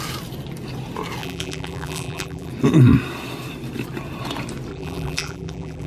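A person eating, with quiet chewing and a short, low 'mm' of enjoyment about three seconds in that falls in pitch, and a single sharp click near the end.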